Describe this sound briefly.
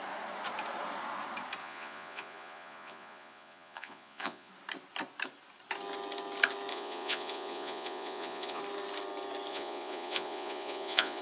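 Sharp metal clicks and quick trains of ticks from a small lathe's half-nut lever and its spring-loaded pawls as the lever is worked by hand.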